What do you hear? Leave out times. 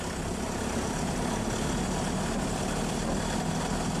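Vehicle engine running steadily as the vehicle drives slowly across a grass field, heard from inside the cab as a continuous low drone.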